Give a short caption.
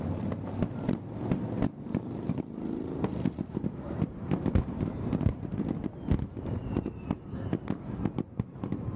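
Aerial fireworks shells bursting, a run of sharp bangs one after another over a steady background noise.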